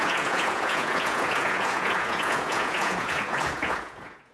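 Audience applauding, a dense patter of many hands clapping that fades out about four seconds in.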